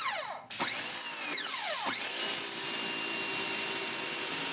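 1600 psi electric pressure washer spraying, its motor switching on and off with the trigger. Its high whine rises as it spins up and falls as it winds down, twice in short squirts. From about two seconds in it holds a steady high whine over the hiss of the spray.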